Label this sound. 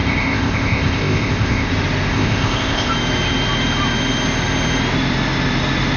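reversing alarm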